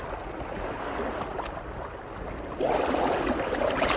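Sea water sloshing at the surface, turning into loud churning splashes about three seconds in as a diver thrashes at the surface beside a boat.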